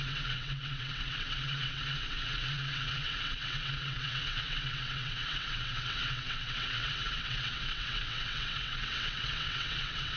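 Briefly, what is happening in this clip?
Car cruising at steady highway speed: a constant low engine drone under steady road and wind noise, with no change in speed.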